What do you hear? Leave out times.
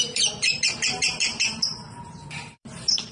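Fischer's lovebird giving a long ngekek trill.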